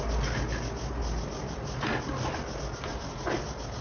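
Hands working electrical wire and a wire stripper on a wooden workbench: quiet rubbing, with a short sharp scrape about two seconds in and a smaller one near the end.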